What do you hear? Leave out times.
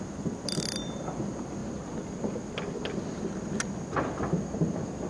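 Insects droning in one steady high tone.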